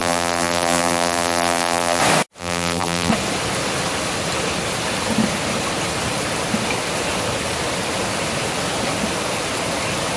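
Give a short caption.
Forest stream running, a steady rush of water.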